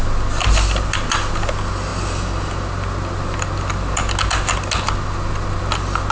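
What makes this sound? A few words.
keyboard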